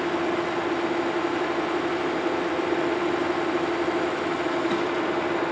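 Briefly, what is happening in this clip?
Metal lathe running steadily, turning a section of the mandrel down to about three-quarters of an inch: an even machine hum with one strong low tone through it.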